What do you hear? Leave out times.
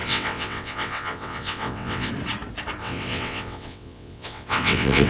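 Coin scratching the coating off a scratch-off lottery ticket: faint, quick rasping strokes.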